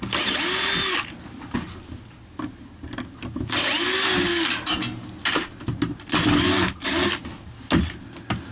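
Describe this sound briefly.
Makita cordless drill-driver running on screws in wooden floor planks.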